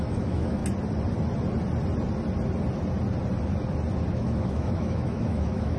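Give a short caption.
Steady airflow and engine noise inside a jet airliner's cockpit on approach.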